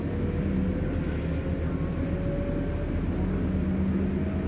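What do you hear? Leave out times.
Scania CityWide city bus under way, heard from inside the passenger saloon.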